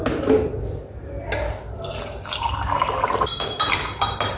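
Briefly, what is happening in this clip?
A metal spoon stirring a drink in a ceramic mug. It scrapes and clinks against the sides.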